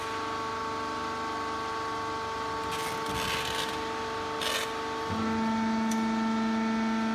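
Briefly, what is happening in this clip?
Wood sawdust pallet hot press machine running with a steady hum of several tones.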